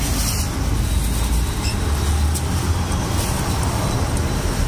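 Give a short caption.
Steady, loud low rumble of road traffic and engine noise, with a hiss over it.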